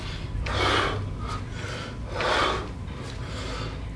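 A man's forceful breaths out, faint, two of them about a second and a half apart, one with each kettlebell swing.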